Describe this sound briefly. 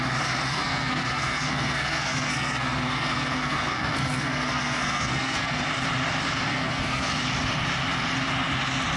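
Tractor pulling a large silage trailer runs close past, its engine a steady drone.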